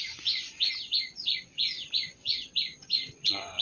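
A bird calling a steady series of short, falling chirps, about three a second.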